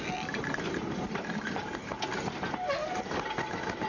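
1947 Andrew Barclay 0-4-0 saddle tank steam locomotive working along the track: a dense, continuous mechanical and steam noise with irregular knocks, and a thin steady tone over it in the second half.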